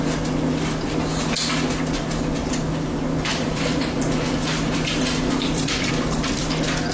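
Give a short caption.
Metal forks clinking and scraping on dinner plates during a meal.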